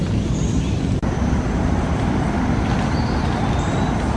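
Steady low outdoor background rumble with no distinct events in it. It cuts out for an instant just over a second in.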